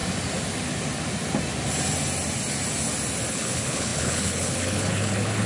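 Hyundai forklift engine running steadily as the forklift drives off carrying a large grain bin, its low hum growing stronger near the end. A high hiss starts suddenly about one and a half seconds in.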